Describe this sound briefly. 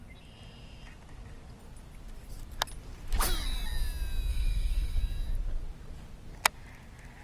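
A fishing reel cast and retrieve.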